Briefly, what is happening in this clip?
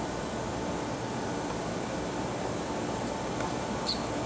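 Steady hiss of outdoor background noise with a faint steady hum.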